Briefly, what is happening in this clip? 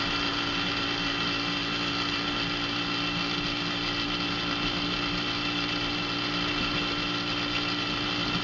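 Dafra Super 50cc moped's small engine running at a steady cruising speed, holding one even pitch throughout.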